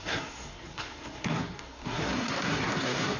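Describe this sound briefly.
Power drill with a 25/64-inch twist bit boring into a white laminated board, widening a pilot hole to full size.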